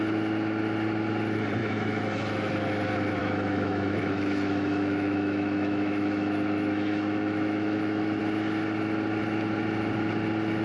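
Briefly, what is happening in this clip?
A vehicle's engine running under way.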